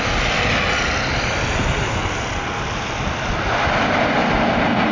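Airliner engines running: a dense, loud rush of noise that swells about four seconds in.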